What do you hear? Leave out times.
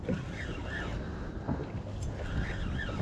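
Wind buffeting the microphone and choppy sea water slapping against a kayak hull, an irregular low rumble that swells and falls.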